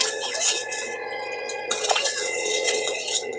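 A spoon stirring a milky coffee-jelly mixture in a stainless steel pot, scraping and clinking against the metal, with a couple of sharper clinks in the second half.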